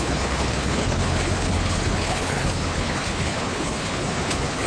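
Waterfall pouring into a rocky pool: a steady rush of falling water.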